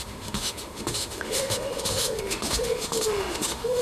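Hands bending and handling a thin balsa wood sheet, with light rustling, ticks and rubbing. A wavering tone runs in the background from about one and a half seconds in.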